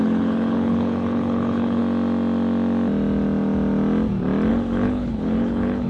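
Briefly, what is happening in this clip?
A 1987 Yamaha Virago 750's air-cooled V-twin is held at high revs in a burnout, the bike held on its front brake while the rear tyre spins on the pavement.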